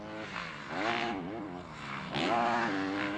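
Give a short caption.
Motocross dirt bike engine revving up and dropping off again and again as the throttle is worked.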